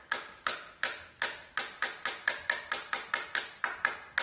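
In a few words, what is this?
hammer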